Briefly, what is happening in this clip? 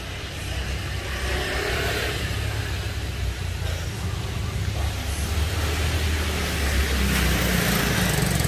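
Suzuki Grand Escudo XL7's V6 twincam 24-valve engine running at idle, a steady low hum with the bonnet open.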